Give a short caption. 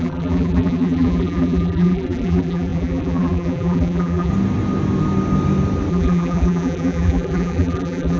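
Comeng electric multiple-unit train moving slowly along the platform, its running gear and traction equipment giving a steady low hum.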